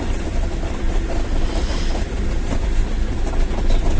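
Motorhome engine and road noise heard from inside the cab while driving: a steady low rumble with a haze of rolling noise.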